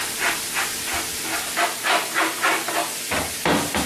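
Tap water running into a sink while algae is scraped off the mesh screen of an aquarium algae scrubber with a sharp edge, in quick, uneven strokes about three or four a second.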